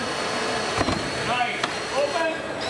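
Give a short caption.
Battery-powered Hurst Jaws of Life hydraulic spreader running with a steady motor-and-pump whine as it spreads the car door open.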